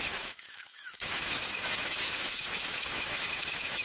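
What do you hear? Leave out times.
Aldi wood-turning lathe spinning a timber blank while a hand chisel cuts it: a steady hissing scrape of the tool in the wood, with a faint wavering whine on top. It breaks off briefly a few times.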